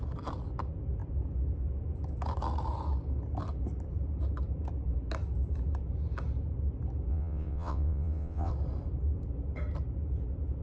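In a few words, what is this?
keyboard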